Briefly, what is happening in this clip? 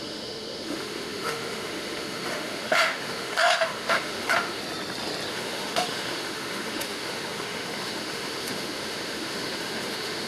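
Pot of goat-kidney curry simmering on a gas stove, a steady bubbling hiss.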